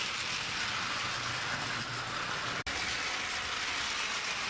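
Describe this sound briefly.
HO scale model steam locomotive and its train running on sectional track: a steady metallic rattle of wheels and motor gearing.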